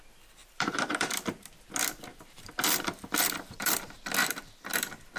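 Hand socket ratchet clicking in quick repeated strokes, starting about a second in, as it backs out a 10 mm bolt from a bumper bracket.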